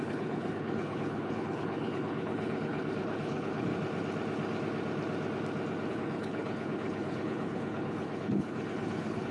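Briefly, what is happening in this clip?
Boat engine running at a steady speed under way, a constant drone.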